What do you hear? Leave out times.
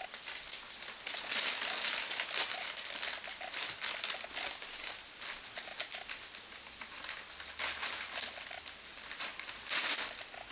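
Clear plastic hay bag crinkling and dry hay rustling as a rabbit rummages inside it, pulling at the hay while eating.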